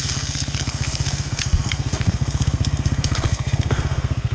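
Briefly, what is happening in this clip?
Yamaha enduro motorcycle engine.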